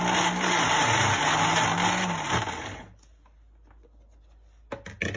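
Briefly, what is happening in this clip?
Preethi Zodiac mixer grinder running hard, grinding soaked urad dal with salt, green chillies and curry leaves into vada batter; its motor hum wavers in pitch as the load shifts.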